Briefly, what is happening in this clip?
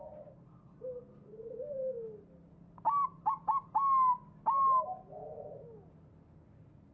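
Zebra dove (Bangkok-type perkutut) singing.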